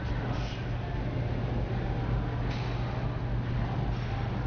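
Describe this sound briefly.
Steady gym room noise: a constant low hum and rumble from machines and air handling.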